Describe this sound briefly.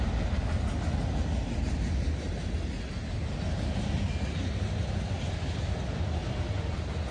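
Freight train cars (tank cars, boxcars and covered hoppers) rolling past: a steady rumble of steel wheels on the rails with fast, continuous clickety-clack.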